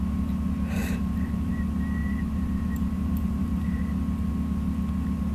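Steady low electrical or machine hum with hiss and a faint high steady tone: background noise picked up by a screen recorder's microphone, with a brief rush of noise about half a second in.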